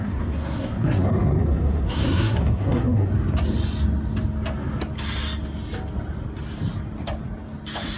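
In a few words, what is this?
steam locomotive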